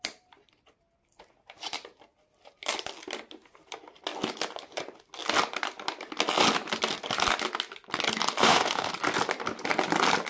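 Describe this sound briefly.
Clear plastic blister packaging crinkling and crackling as it is handled and pulled off its card backing, after a few isolated clicks.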